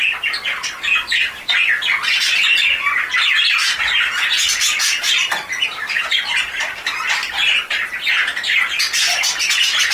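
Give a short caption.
A group of budgerigars chattering and chirping without pause, a dense run of short chirps, warbles and squawks.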